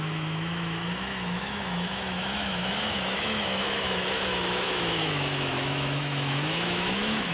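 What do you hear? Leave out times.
Turbocharged diesel pro stock pulling tractor under full load pulling the sled.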